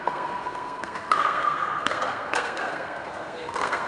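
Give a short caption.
Pickleball paddles hitting plastic balls on many courts at once: sharp, irregular pops that echo under a large air-supported dome. A steady murmur of many players' voices runs underneath.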